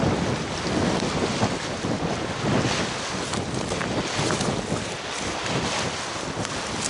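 Gusty wind buffeting the microphone, with waves on a choppy river washing against the bank.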